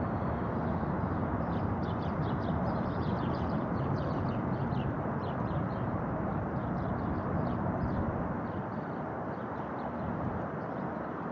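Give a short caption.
Distant jet noise of a four-engined Airbus A380 climbing away after takeoff.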